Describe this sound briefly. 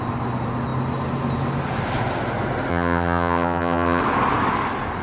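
Steady road traffic noise.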